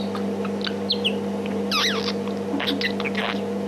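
Budgerigar chattering close to the microphone: scattered short high chirps and clicks, with a quick run of warbled up-and-down pitch glides about halfway through.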